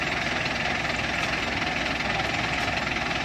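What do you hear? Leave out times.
Diesel engine of a loaded Chiến Thắng light truck running, with a knocking clatter.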